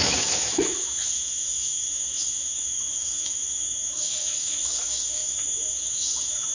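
Steady high-pitched chorus of forest insects, crickets among them, droning without a break. A brief burst of rustling and handling noise comes at the very start, and a short plop about half a second in.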